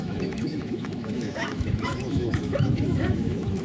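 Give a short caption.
A dog barking a few times over the overlapping chatter of people.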